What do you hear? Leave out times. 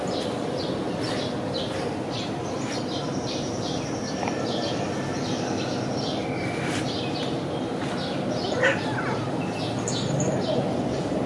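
Outdoor ambience of birds chirping in quick, repeated high notes over a steady background hiss.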